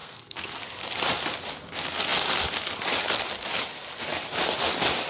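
Clear plastic wrapping crinkling and rustling irregularly as a plastic-wrapped wooden plant stand is handled and the wrap is pulled at.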